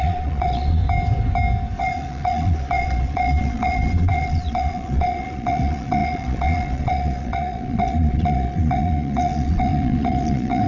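Japanese railway level-crossing warning bell ringing steadily at a little over two dings a second, signalling that a train is approaching. A low rumble runs underneath.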